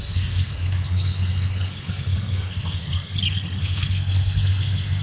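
Outdoor ambience: a steady low rumble with a few faint, short high chirps.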